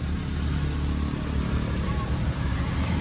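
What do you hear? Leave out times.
A motor vehicle's engine running steadily, a low hum.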